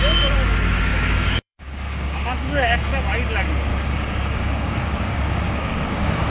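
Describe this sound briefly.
Road traffic.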